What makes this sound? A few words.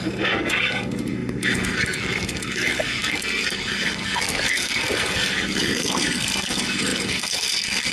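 fishing reel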